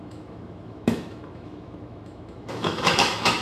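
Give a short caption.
Countertop blender running, mixing pancake batter.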